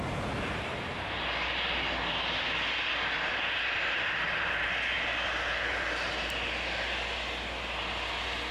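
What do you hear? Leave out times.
Jet airliner engines running.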